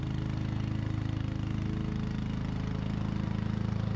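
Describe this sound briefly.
Honda HRC216 commercial 21-inch walk-behind mower's single-cylinder four-stroke engine running steadily while cutting grass.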